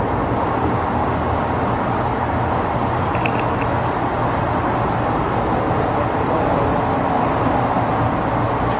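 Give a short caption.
A steady high-pitched trill with an even pulse, over a low hum and a faint murmur of background noise.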